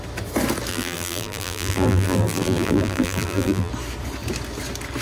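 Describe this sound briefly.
Cardboard box flaps, foam packing and plastic wrap handled as an amplifier is unpacked: irregular rustling, scraping and light knocks.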